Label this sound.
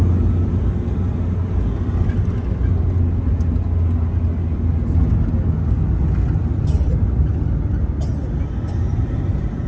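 van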